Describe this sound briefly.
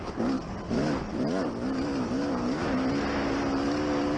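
Dirt bike engine revving up and down as it is ridden hard along a trail, its pitch rising and falling with the throttle and gear changes.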